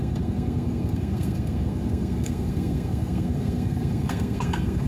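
A steady low engine hum, with a few light clicks a little over four seconds in.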